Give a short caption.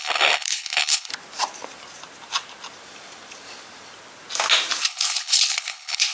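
Scattered small clicks and taps of wires and tools being handled.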